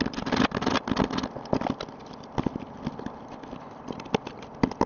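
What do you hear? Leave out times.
Rapid, irregular clicking, rattling and scraping of plastic clips, wiring and small parts being handled and pried off the bare metal shell of a stripped car door.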